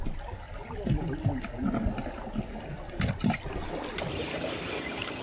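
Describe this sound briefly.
Sea water washing and lapping against the rocks of a seawall.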